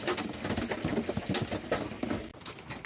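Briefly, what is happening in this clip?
Hailstones striking a truck camper's roof and shell, heard from inside: a dense, irregular patter of sharp knocks.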